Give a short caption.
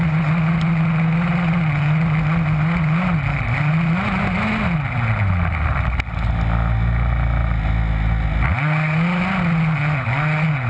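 Small two-stroke petrol engine of an HPI Baja 5B 1/5-scale RC buggy, heard from a camera mounted on the car, revving up and down constantly as the buggy is driven hard.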